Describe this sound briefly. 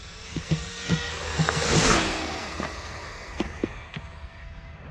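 Radio-controlled Tamiya TT-02 touring car's electric motor and drivetrain whining.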